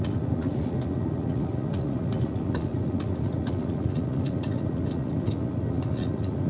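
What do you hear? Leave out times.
A steady low hum with scattered light clicks and taps of a whisk and mixing bowl while thick cake batter is poured into a metal baking pan.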